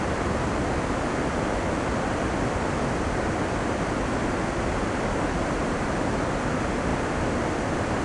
Limburg an der Lahn, Deutschland - flow of river Lahn
flow oth the river at the embankment of the water mill
(Sony PCM D50, DPA4060)
13 July 2014, ~18:00